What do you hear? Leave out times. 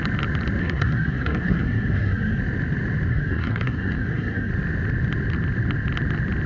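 A road vehicle driving at a steady speed: a constant low engine and road rumble with a steady high-pitched whine over it.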